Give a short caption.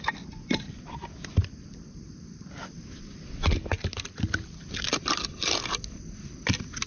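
Hatchet splitting ash firewood into kindling: a series of sharp, irregular chops with the wood cracking and splitting apart.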